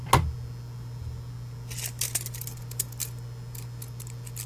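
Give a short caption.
Steel tape measure being picked up and its blade pulled out.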